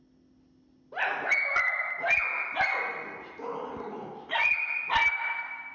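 Three-month-old border collie puppy barking at its metal bowl in play: a rapid string of high-pitched barks starting about a second in, with a few sharp clicks among them, then a short rising call near the end.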